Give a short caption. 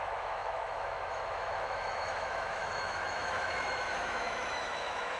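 TEP70 passenger diesel locomotive and its train of coaches running past at speed, a loud steady rumble of engine and wheels on rail.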